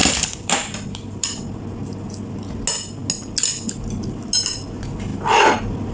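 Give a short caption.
Chopsticks tapping and scraping on ceramic plates and bowls in scattered light clicks, with a few brief soft noises between.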